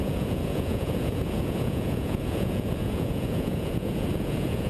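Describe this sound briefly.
Honda ST1300 motorcycle cruising on the open road: a steady rush of wind and road noise over the low drone of its V4 engine.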